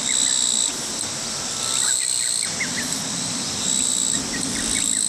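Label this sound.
insect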